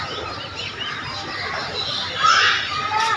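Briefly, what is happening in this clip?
Birds calling over and over in short, clucking and chirping notes.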